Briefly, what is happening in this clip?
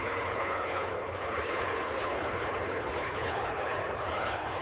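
Loud, steady jet noise from a Boeing 737 airliner's engines as it lands and rolls out on the runway.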